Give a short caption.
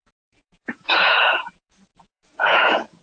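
A person breathing hard from exertion during a jumping exercise.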